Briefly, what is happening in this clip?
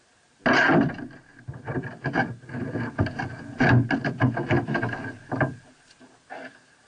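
Knocks, bumps and scrapes of a kayak hull being handled and shifted on paving stones, carried through the hull to a camera mounted on its deck.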